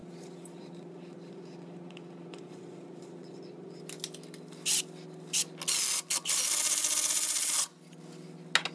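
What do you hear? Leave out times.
A cordless ratchet gives a short spurt.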